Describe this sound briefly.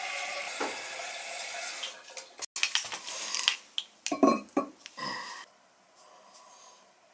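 A newly installed one-piece toilet being test-flushed: water rushing and gurgling out of the tank and bowl.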